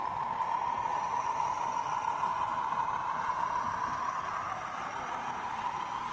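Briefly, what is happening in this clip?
Sound-fitted model diesel locomotive running.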